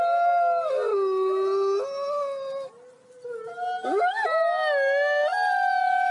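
Wolf howling: long, held howls with two voices at different pitches overlapping. About a second in the pitch steps down, the howling breaks off briefly around the middle, then a new howl glides up into a long, high, steady note.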